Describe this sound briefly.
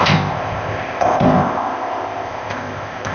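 Racquetball being hit back and forth.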